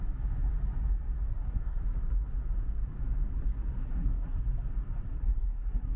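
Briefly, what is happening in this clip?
Steady low road rumble inside a moving car.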